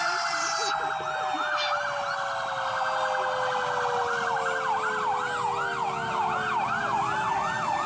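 Several emergency-vehicle sirens sounding at once from an arriving convoy of fire engines and a police car: a fast yelp that rises and falls about twice a second, over a long wail that slowly falls in pitch.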